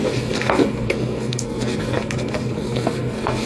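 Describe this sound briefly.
Handling noise at a desk as a book and papers are moved about: a string of paper rustles and light clicks and knocks.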